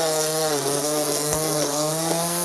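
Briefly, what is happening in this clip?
Einhell corded electric string trimmer switching on and running, its nylon line spinning through grass: a loud, steady motor whine whose pitch dips briefly now and then.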